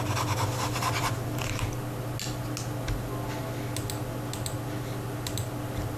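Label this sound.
pen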